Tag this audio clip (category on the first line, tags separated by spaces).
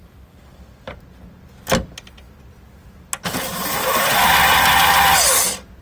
Sound effects > Other mechanisms, engines, machines
35mm screen books records images collection plastic library film archive enlarge reader scanner documents optical light microfilm microscopic newspapers research reading